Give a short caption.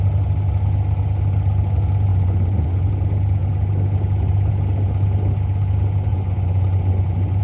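Inboard diesel engine of a wooden abra water taxi running steadily under way: a loud, even, low drone that does not change.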